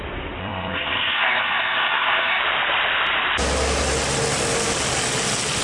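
Fried tilapia and tomato-chili sauce sizzling in a frying pan: a steady hiss that changes abruptly about half a second in and again just before three and a half seconds in.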